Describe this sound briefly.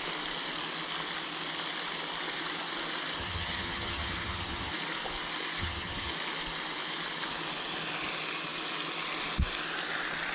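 Steady hiss of outdoor background noise, with a few brief light knocks scattered through it.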